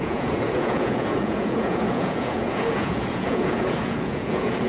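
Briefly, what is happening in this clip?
Running noise inside the cabin of a JR East E131-1000 series electric train in motion: a steady rumble of wheels on the rails.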